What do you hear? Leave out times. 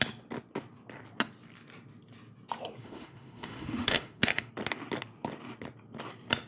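Dry crunchy cereal being chewed.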